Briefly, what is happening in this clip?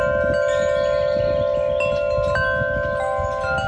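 Wind chimes ringing: several clear tones struck at irregular moments, each ringing on and overlapping the others, with gusty wind rumbling underneath.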